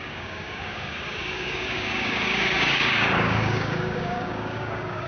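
A motor vehicle passing close by: its engine and tyre noise build up, peak about three seconds in, then fade away as the pitch drops.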